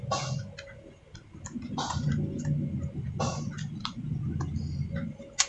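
A small screwdriver and metal parts clicking as the SSD's retaining screw is undone inside a MacBook Air, four sharp clicks about a second and a half apart, with low rubbing of hands on the case between them; the last click comes as the SSD is lifted free of its slot.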